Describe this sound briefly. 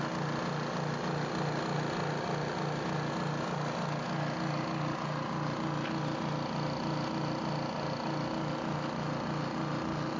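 DIABLO refrigerant recovery machine running, its compressor pumping refrigerant out of an air-conditioning system into a recovery cylinder. It makes a steady motor hum with fast, even pulsing.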